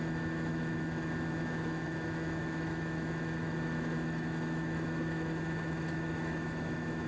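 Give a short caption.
Steady cabin noise of an Airbus A320-232 in flight: the constant drone of its IAE V2500 turbofan engines and rushing airflow, with several low steady hum tones.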